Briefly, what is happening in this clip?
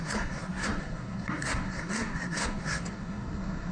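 Chef's knife chopping fresh parsley on a cutting board.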